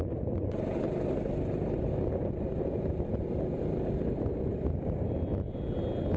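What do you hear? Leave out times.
Motorcycle riding along at steady speed: the engine runs evenly under a dense rush of wind noise on the on-board microphone.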